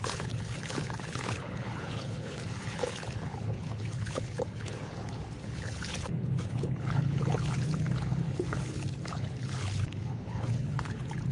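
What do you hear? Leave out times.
Wet, stony clay crumbling in the hands and falling in pieces into a plastic tub of water, with crackling grit, sloshing and dripping as the hands press and stir the mud in the water.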